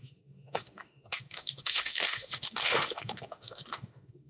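Trading cards and foil card-pack wrappers being handled: a run of crinkling and light clicks, densest in the middle.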